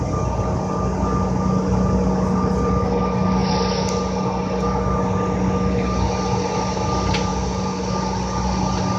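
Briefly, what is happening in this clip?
Cabin noise of a CRJ-700 regional jet taxiing: its rear-mounted GE CF34 turbofans running at low power give a steady low drone with two thin steady whines above it, over a constant rush of air.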